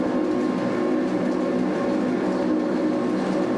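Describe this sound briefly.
Electric cogwheel train running steadily on its rack line, a constant machine hum and rumble of motors and gearing heard from inside the driver's cab, with several held tones and no change in speed.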